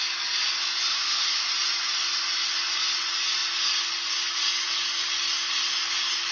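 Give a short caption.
Sandblasting head of a hand-guided blasting table blasting a stone plaque: a steady loud hiss of air and abrasive, with a steady low hum beneath.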